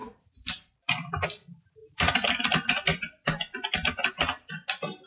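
Computer keyboard typing: a few separate keystrokes at first, then a quick, continuous run of key presses from about two seconds in.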